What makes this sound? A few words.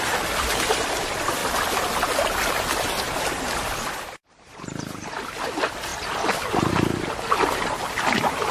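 river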